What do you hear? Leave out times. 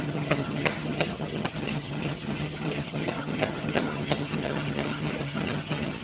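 Power forging hammer striking a red-hot steel billet over and over, a fast, continuous run of heavy blows over a steady machine drone.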